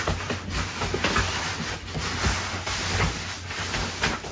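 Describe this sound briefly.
A black PVC fitted bed sheet rustling and crinkling faintly as it is pulled and tucked in at the mattress edge, in small irregular scrapes. A low steady hum runs underneath.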